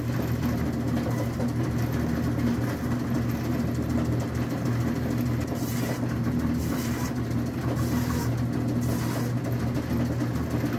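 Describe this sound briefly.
Meat band saw running steadily with a low motor hum while its blade cuts through a frozen block of meat.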